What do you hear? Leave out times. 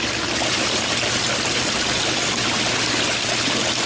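Small garden-pond waterfall splashing steadily as water spills over stacked stones into the pond. A few brief low rumbles come through underneath it.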